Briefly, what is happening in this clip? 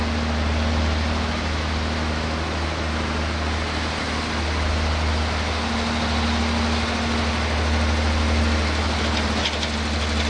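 Heavy Roman Diesel truck engine running steadily at low revs.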